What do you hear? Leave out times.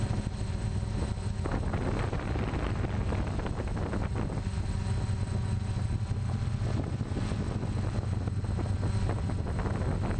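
DJI F550 hexacopter's six electric motors and propellers whining in flight, heard from the camera on the airframe, with wind buffeting the microphone. The tone of the motors comes and goes and shifts in pitch as the throttle changes.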